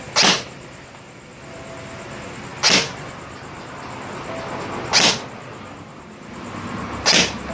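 Poseidon Punisher 6 airsoft electric rifle firing four single shots of 0.20 g BBs, each a sharp crack, about two to two and a half seconds apart. The shots are a muzzle-velocity test over a chronograph, averaging about 407 fps.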